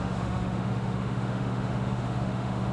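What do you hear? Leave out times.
Vehicle engine heard from inside the cab while driving, a steady drone mixed with road noise.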